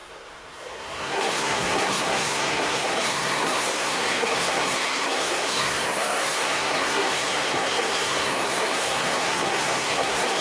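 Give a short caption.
Twelve-car DR2800 diesel multiple unit passing close by on the adjacent track, its engines and wheels on the rails loud.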